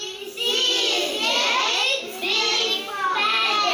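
Young schoolchildren singing together in short phrases, each about a second long with brief breaks between them.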